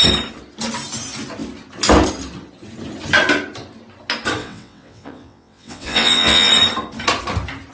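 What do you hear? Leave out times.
Small bathroom objects and toiletries clattering as a cat knocks them about on the counter and in the sink: several separate knocks and rattles, with longer clatters late on.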